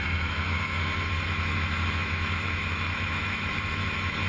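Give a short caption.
Engine and propeller of a small gyroplane (Gyrobee) running steadily.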